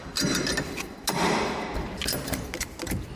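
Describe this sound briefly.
Metal plugs and cable connectors clicking and rattling as they are plugged into a DC power-supply box and the apparatus is handled, with irregular knocks and rustles throughout.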